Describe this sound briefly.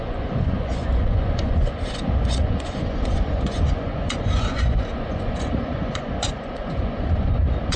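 A spoon scraping and clicking against a cooking pot and a plastic bowl as food is stirred and scooped, in irregular short strokes over a low, uneven rumble.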